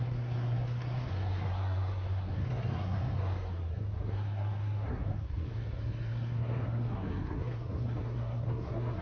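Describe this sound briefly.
Towboat's engine running steadily under load while towing another boat on a line, its low hum shifting slightly in pitch a few times. Wind buffets the microphone over the rush of the wake.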